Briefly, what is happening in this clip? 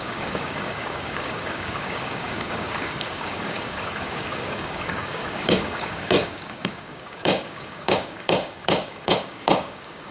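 A knife chopping into a bamboo strip laid on a log.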